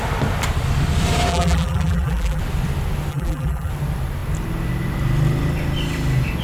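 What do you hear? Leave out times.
A steady low rumble of background noise.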